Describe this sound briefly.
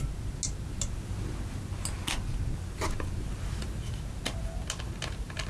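Scattered small clicks and taps of plastic makeup bottles, caps and tubes being handled, uncapped and set down, about a dozen in all.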